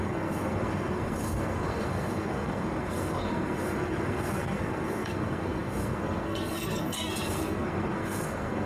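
Steady background noise with a brief ringing clink and rattle about six and a half seconds in.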